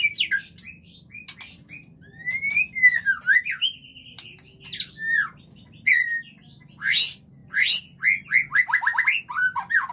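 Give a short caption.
Male white-rumped shama (murai batu) giving its breeding-mood mating calls: a string of varied phrases, harsh scratchy chatters and clicks.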